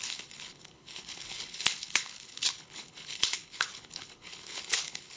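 Clear plastic bag crinkling in the hands as it is worked open to unwrap a fishing lure, with many irregular sharp crackles.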